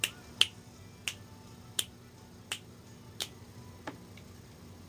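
Fingers snapping in a steady beat, about three snaps every two seconds. There are seven in all, growing fainter, and they stop about four seconds in.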